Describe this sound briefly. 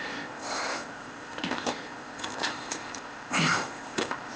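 Gloved hands handling the Mach-E's high-voltage battery junction box as it is lifted out.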